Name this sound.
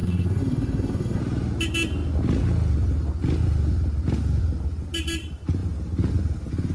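motorcycle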